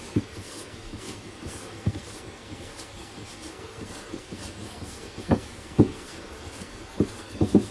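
Hand screwdriver turning out a long screw from the frame of a window-blind cassette: quiet scraping with a few sharp clicks, more of them over the last few seconds.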